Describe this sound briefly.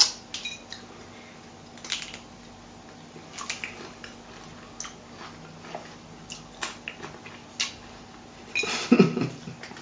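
Boiled crayfish being shelled by hand and eaten: irregular cracks and snaps of the shells, small clicks and chewing.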